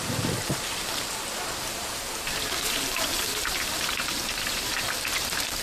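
Twigim deep-frying in hot oil, crackling and sizzling steadily, the crackle growing denser and louder about two and a half seconds in.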